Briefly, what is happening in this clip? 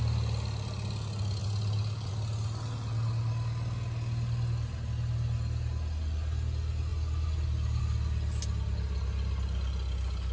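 A motor-vehicle engine running steadily close by, heard from inside a pickup truck's cab, its pitch shifting slightly now and then.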